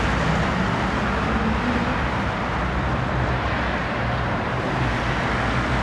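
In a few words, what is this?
engine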